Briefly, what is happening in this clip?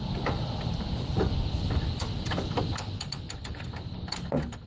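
A ratchet socket wrench with an extension clicking in short, irregular runs as it is swung back and forth to loosen a half-inch bolt, with sharp metal clinks and knocks between the runs.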